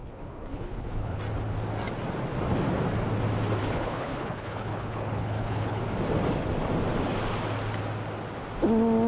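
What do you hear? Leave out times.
Open sea water lapping and washing, with wind on the microphone.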